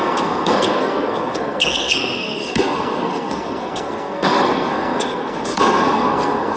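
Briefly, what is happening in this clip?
Tennis rally on an indoor hard court.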